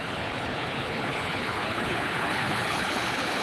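Rushing floodwater: the muddy torrent of an overflowing ravine, a steady rushing noise that grows a little louder and brighter about halfway through.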